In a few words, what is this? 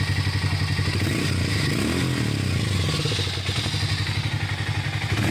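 motorcycle engine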